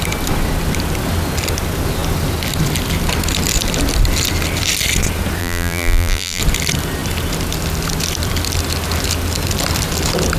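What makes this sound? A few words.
room tone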